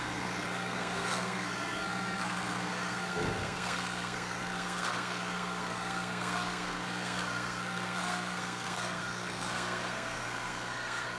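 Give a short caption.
Corded electric hair clippers buzzing steadily while trimming short hair at the back of the head.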